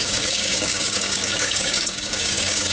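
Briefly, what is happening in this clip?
Aquarium water falling in from the filter return and splashing into the tank: a steady trickling and bubbling that runs on without a break.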